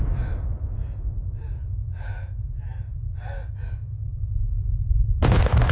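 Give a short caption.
A heavy explosion booms and rumbles away, and over the low rumble a person gasps in a string of short, quick breaths.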